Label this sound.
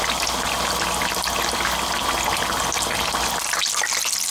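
deep frying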